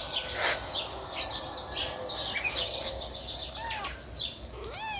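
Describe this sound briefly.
Kittens mewing faintly.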